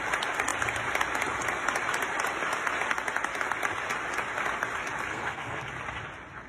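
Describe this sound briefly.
Concert audience applauding.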